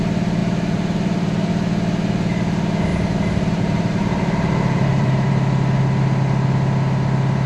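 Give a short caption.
CNC vertical machining centre running with a steady hum of several tones.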